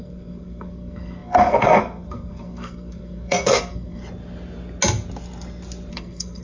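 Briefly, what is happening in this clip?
Kitchen clatter of metal cans against a cooking pot as cans of tomato puree are emptied into a sauce pot: a few separate knocks and clinks.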